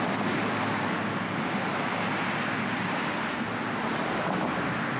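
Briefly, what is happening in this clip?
Steady noise of street traffic.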